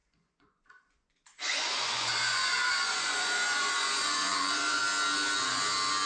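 Angle grinder with a cutting disc slicing into a steel wedge, cutting it apart into blades. After a moment of near silence it starts suddenly about a second in and then runs steadily under load.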